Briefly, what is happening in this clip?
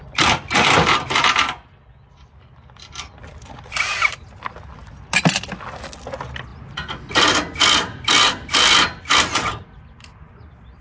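Cordless power tool run in short trigger bursts, spinning nuts off a parking lot light fixture's bolts.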